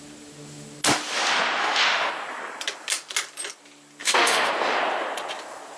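A shot from a Type 99 Arisaka rifle about half a second in, with a long echoing tail, then a few sharp metallic clicks as the bolt is worked, and another gunshot with a long tail about four seconds in.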